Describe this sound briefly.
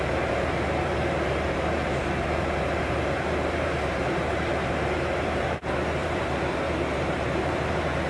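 Steady cabin noise of a Boeing 737-800 at cruise: a broad rush of air with an engine hum.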